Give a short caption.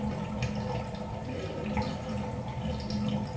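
Fiberglass bathtub draining: a steady low rush of water running down the drain, partly picked up through the tub's shell by a contact mic, with a couple of brief clicks.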